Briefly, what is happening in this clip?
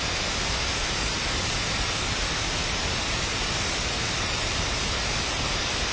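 Steady, even hiss, unchanging throughout, with a faint high steady tone inside it and no distinct events.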